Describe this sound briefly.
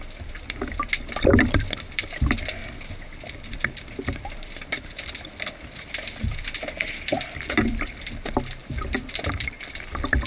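Underwater sound picked up through a speargun-mounted camera housing: water moving past it, with irregular knocks and clicks from the gun and housing being handled.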